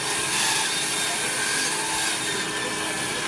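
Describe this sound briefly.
Electric meat band saw running steadily, its blade cutting through beef shank and bone into thick cross-section slices.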